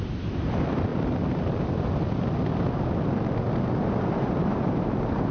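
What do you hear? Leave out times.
Loud, steady wind rushing over the microphone of a hang glider in flight.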